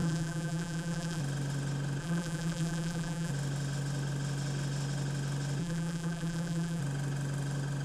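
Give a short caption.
Bus diesel engine idling steadily, heard from inside the passenger cabin, with its exhaust burst.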